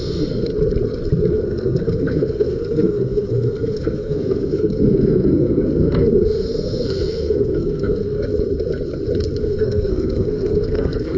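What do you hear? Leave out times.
Underwater ambience picked up by a camera: a steady low rumble of boat engines carried through the water.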